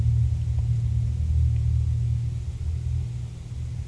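A low, steady hum that slowly fades toward the end.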